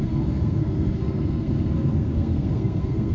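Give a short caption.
Cabin noise of a Boeing 777 climbing after take-off: a steady low rumble of its jet engines and the airflow, growing slightly louder.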